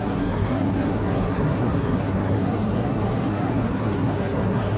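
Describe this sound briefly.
Steady hum and whir of the E3 series Genbi Shinkansen's onboard equipment as the train stands at the platform, with a constant low drone underneath.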